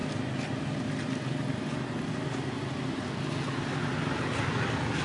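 A steady low engine drone with a hiss of background noise, like a motor vehicle running at a distance, plus a few faint clicks.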